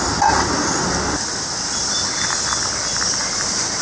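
Masala-coated cauliflower pieces deep-frying in hot oil in a kadai, a steady sizzle. A single sharp knock sounds about half a second in.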